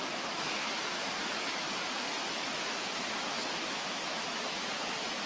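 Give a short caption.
Steady, even hiss of outdoor background noise, without rhythm or change.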